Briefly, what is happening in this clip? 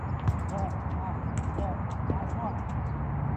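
Soccer balls being kicked and bouncing on a hard outdoor court: scattered sharp thuds over a steady low rumble, with voices faintly in the background.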